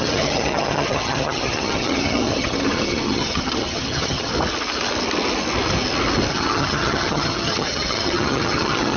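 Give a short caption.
Mountain bike rolling fast down a dirt forest trail: a steady rumble of tyres on dirt and wind on the microphone, with irregular clicks and rattles from the bike over bumps.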